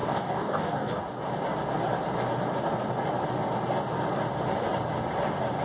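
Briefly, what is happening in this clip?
A steady mechanical drone, like a motor running, holding even throughout.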